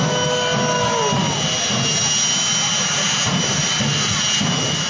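Jet engines of a jet-powered locomotive running steadily, a constant roar with a steady high whine above it. A voice holds a long cheer over the roar until about a second in.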